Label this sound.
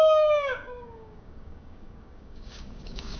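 rooster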